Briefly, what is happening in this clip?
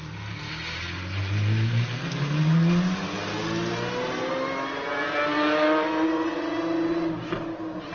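Apollo IE's naturally aspirated V12 idling steadily, with a few sharp clicks.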